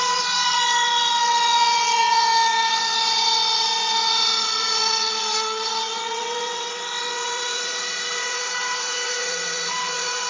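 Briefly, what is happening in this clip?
The rotary-tool spindle of a homemade Mantis-30 CNC mill runs with a steady high whine as its bit carves a relief into wood.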